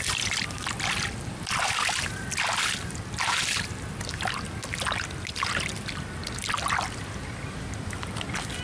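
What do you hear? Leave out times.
Bare hands scooping and flinging muddy water out of a freshly dug hole in wet clay, heard as a series of irregular splashes and sloshes.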